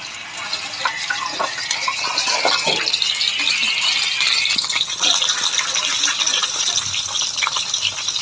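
Battered chicken feet frying in hot oil in a wok, sizzling with many small crackles. The sizzle gets louder and fuller about four and a half seconds in.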